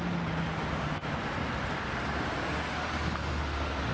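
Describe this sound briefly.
Cars and police motorcycles of an escort convoy passing on a city street.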